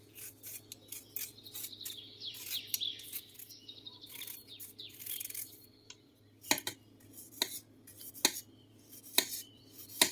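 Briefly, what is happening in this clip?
A blade peeling a raw potato in quick, repeated rasping strokes.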